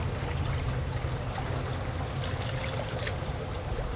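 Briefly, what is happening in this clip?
Water rushing along the hull of a small sailboat under way, with wind and a steady low hum underneath.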